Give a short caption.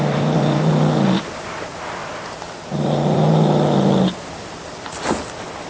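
Kitten growling around a toy held in its mouth.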